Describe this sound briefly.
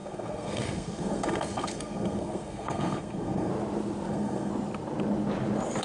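New Year's fireworks going off.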